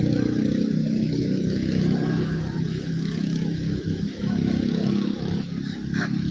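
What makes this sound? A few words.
engine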